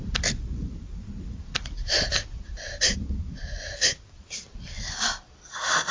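A person's short, breathy gasps and wheezing breaths, about half a dozen in a row, with a few sharp clicks before them.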